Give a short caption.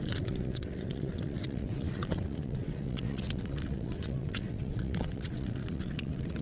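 Mussel shells clicking and clattering as they are pulled from the rocks and dropped into a collapsible bucket, over a steady low rumble.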